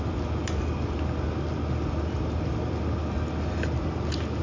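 Crab and corn soup broth at a rolling boil in a pot, a steady bubbling under a steady low hum, with a few light clicks about a second in and near the end.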